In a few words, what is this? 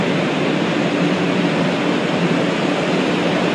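train blowers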